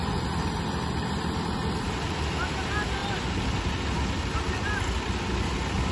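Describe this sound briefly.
Tractor diesel engines, a Massey Ferguson 9500 and a New Holland 3032, working hard under load while trying to tow a tractor bogged in deep mud.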